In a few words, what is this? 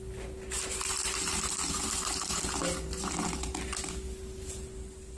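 chocolate pieces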